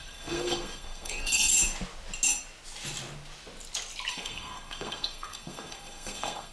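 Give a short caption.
Cups and dishes clinking a few times on a kitchen counter.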